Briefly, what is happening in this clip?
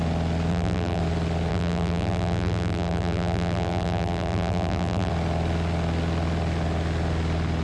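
Light propeller airplane's engine and propeller running steadily in flight, a loud even drone with a deep hum.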